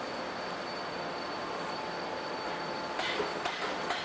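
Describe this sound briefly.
Steam-air forging hammer shop running with a steady loud machine noise carrying a few steady tones.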